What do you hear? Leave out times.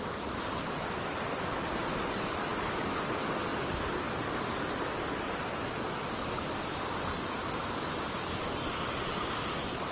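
Mountain stream water rushing steadily.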